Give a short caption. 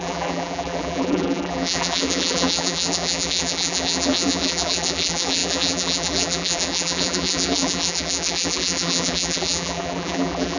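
Long fingernails scratching a dandruff-flaked scalp through the hair.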